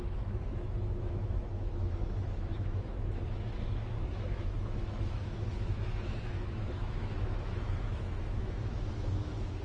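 A steady low rumbling noise with a faint held tone underneath.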